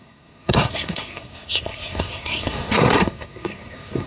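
Handling noise on a hand-held tablet's microphone: a sudden sharp knock a little under a second in, then scattered clicks and rustles, with a louder burst of rustling and knocks about three seconds in.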